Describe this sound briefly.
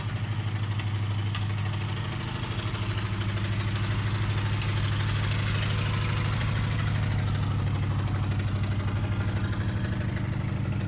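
Mercury flathead V8 in a Ford 8N tractor, running through straight dual exhaust pipes as the tractor drives around.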